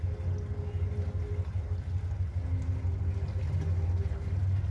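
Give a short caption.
A steady low rumble runs throughout, with a faint tone that comes and goes above it.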